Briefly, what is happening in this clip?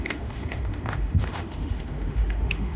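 Kittens crunching dry cat kibble: a steady run of irregular small crunches and clicks over a low steady rumble.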